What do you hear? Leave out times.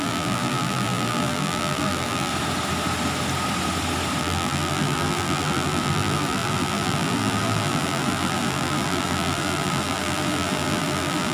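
Engine of a truck-mounted boom lift running steadily while the boom raises the work platform, with a steady hum and a constant high tone over it.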